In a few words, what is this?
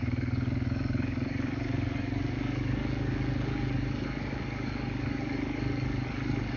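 ATV engine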